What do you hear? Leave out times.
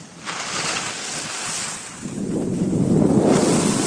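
Wind rushing over the microphone of a camera carried by a skier heading downhill, mixed with the hiss of skis on packed snow.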